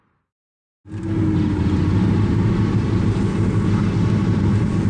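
About a second of silence, then the steady running engine and tyre noise of a pickup truck heard from inside the cab while driving.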